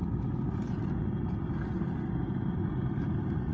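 Steady low roar of a metal-melting furnace's burner running under a pot of molten aluminium, with a few faint clicks.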